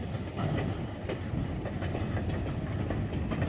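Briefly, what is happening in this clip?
Railroad gondola cars rolling slowly past, their wheels making a steady rumble and clacking over the rail joints.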